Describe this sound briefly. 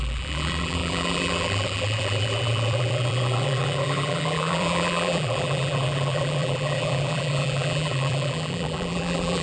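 Sport motorcycle engine heard from on board, pulling away and accelerating.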